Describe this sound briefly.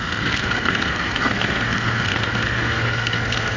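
Onboard sound of a motorcycle on the move: steady engine note under wind and road noise, with a few sharp clicks.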